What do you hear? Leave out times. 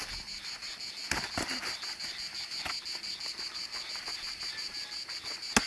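Boxing gloves landing punches in sparring.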